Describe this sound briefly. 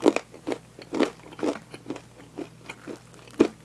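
Close-miked crunching and chewing of crispy-battered fried chicken drumsticks.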